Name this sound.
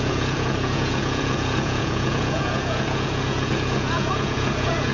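fire pump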